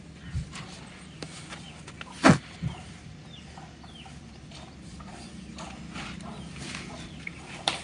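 Chickens clucking, with scattered small knocks and one loud, sharp thump a little under two and a half seconds in.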